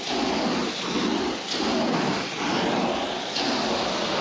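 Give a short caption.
Truck-mounted carpet cleaner's extraction wand running over carpet, its suction rising and falling with each stroke.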